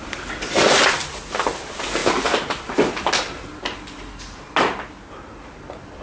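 Footsteps crunching and scuffing over debris on a floor: an irregular run of crunches, loudest about a second in, with one more sharp crunch near five seconds.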